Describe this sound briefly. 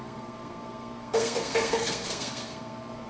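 Steady kitchen hum.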